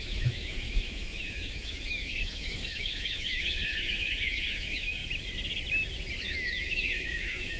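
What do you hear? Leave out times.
Many small songbirds singing at once, a dense overlapping chorus of quick high chirps and trills, over a steady low background noise.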